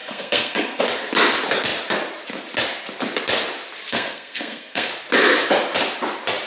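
A basketball being bounced on a concrete floor, a string of irregular thumps with sneaker steps between them, one hard bounce about five seconds in. The hits echo off the walls of the garage.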